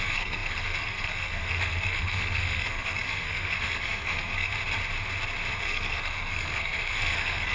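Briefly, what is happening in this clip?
Car driving at road speed, heard from a camera mounted outside on the hood.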